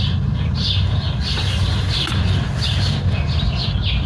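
Birds chirping at sunrise, short high chirps repeating about once or twice a second, over a low steady rumble. A single sharp click comes about two seconds in.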